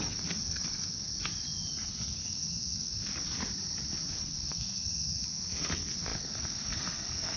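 Steady high-pitched insect chorus, with footsteps rustling through dry leaf litter and a few faint short chirps.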